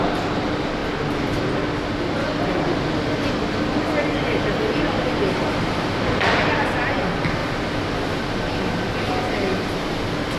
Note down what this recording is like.
Wednesday March 11 2020. Walking in San Salvario district to Porta Nuova railway station and back;, Turin the afternoon after emergency disposition due to the epidemic of COVID19. Start at 4:25 p.m. end at 5:01 p.m. duration of recording 36'12'', The entire path is associated with a synchronized GPS track recorded in the (kml, gpx, kmz) files downloadable here: